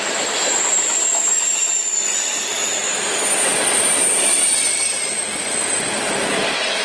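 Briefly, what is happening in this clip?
Open-top hopper cars of a Norfolk Southern freight train rolling past on curved track: a steady rumble and clatter of wheels over the rails.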